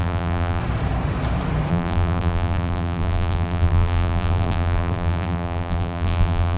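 Wire whisk stirring thick chocolate muffin batter in a stainless steel bowl: faint squishing with light, scattered ticks of the wires against the bowl, over a low steady hum.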